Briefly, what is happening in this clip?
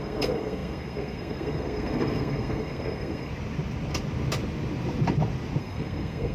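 Car interior noise as the car pulls away and gathers speed on an expressway.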